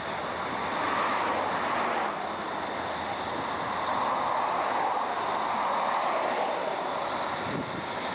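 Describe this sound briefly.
Caterpillar 16G motor grader's diesel engine running as the grader spreads and levels loose gravel, coming closer. Motorway traffic passes alongside in repeated swells of road noise.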